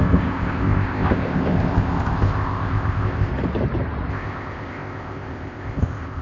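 Cars driving across a railroad grade crossing: steady tyre and engine noise that slowly fades as they pass.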